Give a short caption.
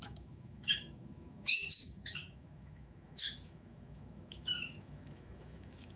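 Rosy-faced lovebirds chirping.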